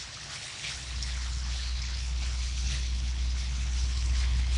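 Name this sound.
vehicle engine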